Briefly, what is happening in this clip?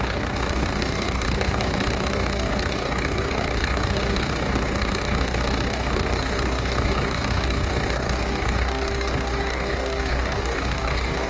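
Scania P114 380's 11-litre inline-six diesel idling steadily, heard close up in the open engine bay.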